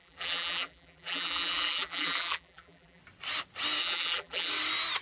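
Cordless drill running in about six short bursts, each a steady whine, as it bores pilot holes into a wooden 4x4 post through the bolt holes of a metal swing-set bracket.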